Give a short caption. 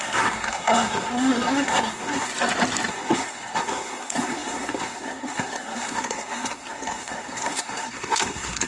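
Pair of oxen pulling a wooden plough through dry, stony soil: hoofsteps and the plough scraping the dirt.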